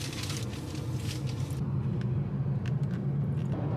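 Car engine idling, heard from inside the cabin as a steady low hum. Rustling for the first couple of seconds, then a few light clicks.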